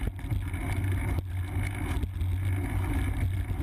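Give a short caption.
Steady low rumble of a bicycle rolling along a paved path, picked up through the seat-post mount of a GoPro Hero 2: tyre and frame vibration with some wind, loud and unbroken.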